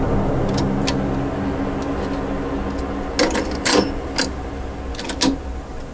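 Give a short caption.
Cassette deck's tape door and piano-key transport buttons clicking as a cassette is swapped: about eight sharp plastic clicks and clacks.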